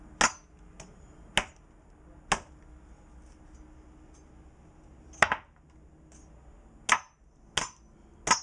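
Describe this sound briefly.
Machete blade chopping into a coconut's fibrous husk on a wooden board.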